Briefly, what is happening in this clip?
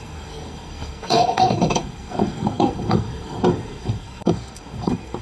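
Brass gasoline blowtorch being reassembled by hand: irregular metallic clicks and taps as parts meet, with a few short spells of rubbing and scraping as the burner assembly is turned onto the tank.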